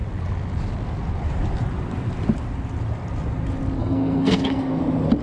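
Steady low outdoor rumble. A low hum joins about four seconds in, and two short sharp knocks come near the end as a fish is laid on ice in a plastic cooler.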